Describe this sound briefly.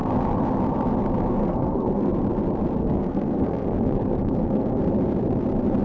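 A loud, steady low rumble with nothing heard above it.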